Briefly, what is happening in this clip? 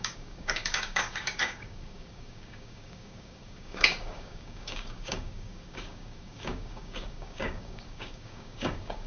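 A wrench working the cable anchor nut on a bicycle V-brake.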